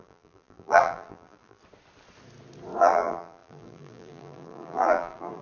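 Dachshund barking at a cat: three sharp barks about two seconds apart, with a low growl running between the second and third.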